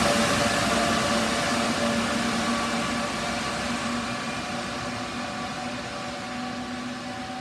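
Passenger train receding along an underground station track, its running noise and steady hum fading away.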